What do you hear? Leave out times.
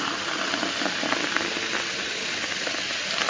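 Carbonated soft drink poured from an aluminium can into a glass tumbler.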